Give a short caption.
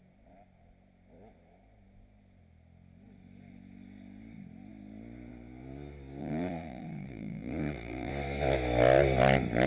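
Motocross dirt bikes running on the track, with engine pitch climbing and dropping as they are revved through the gears.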